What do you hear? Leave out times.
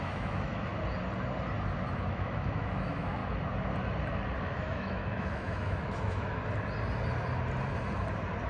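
Steady wash of distant road-traffic noise from the city below, an even hum without distinct passing vehicles.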